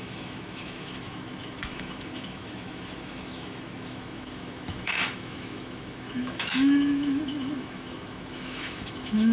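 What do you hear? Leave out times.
Pencil scratching on drawing paper, with a hand rubbing across the sheet. A few sharp knocks come at intervals over a low steady hum.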